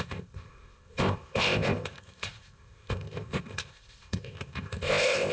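Stihl 2-in-1 file, a round file and a flat file in one guide, stroked across the cutters of a Stihl MS261 C chainsaw chain: a few irregular rasping strokes of file on steel, the longest near the end.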